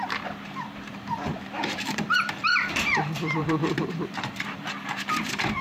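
Very young standard poodle puppies, about two and a half weeks old, whimpering and squeaking: a string of short, high calls that rise and fall in pitch.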